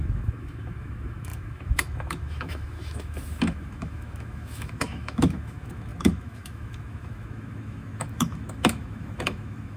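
Metal hinge leaves clicking and clinking irregularly, about a dozen sharp knocks, as a new black six-leaf friction hinge for an RV entry door is handled and test-fitted. A low steady rumble runs underneath.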